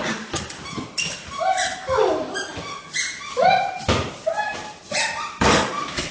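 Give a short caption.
Maltipoo puppies at play giving short, high yips and whines, several of them falling in pitch, with a few sharp knocks in between.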